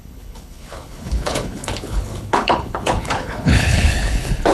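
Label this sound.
handling noise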